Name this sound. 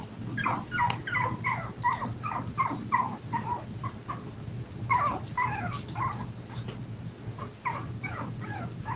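puppy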